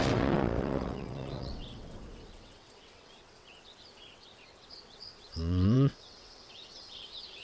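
A loud rushing whoosh that fades over about two seconds, then a flock of birds chirping. About five and a half seconds in comes a short, loud, rising call.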